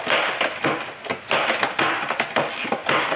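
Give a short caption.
A cat digging and scratching in the litter of a hooded plastic litter box.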